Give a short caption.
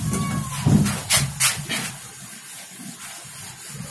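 A whiteboard being wiped by hand, a hand rubbing across the board.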